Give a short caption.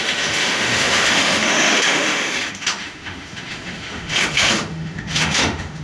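A cloth rag rubbed hard and fast over a bicycle's metal tubing in long wiping strokes. Later it gives way to a run of sharp metallic knocks and clicks.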